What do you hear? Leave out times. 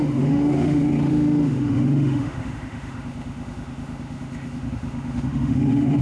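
Kawasaki Brute Force 750's V-twin engine through a Muzzy aftermarket exhaust, revving as the ATV drives through mud.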